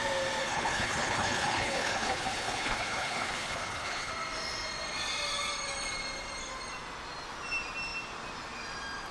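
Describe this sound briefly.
Electric train on the Kagoshima Main Line running through the station with wheel and rail noise. Its motor whine falls in pitch several times as it slows.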